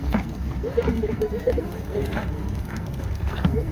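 Indistinct voices in the background over a low, steady rumble of wind on the phone's microphone, with a few faint clicks.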